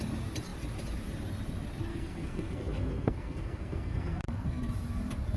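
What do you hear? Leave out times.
Street traffic noise: a steady low rumble of passing vehicles, with a few faint clicks.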